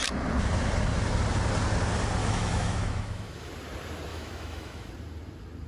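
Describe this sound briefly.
Suzuki Savage 650's single-cylinder engine running steadily.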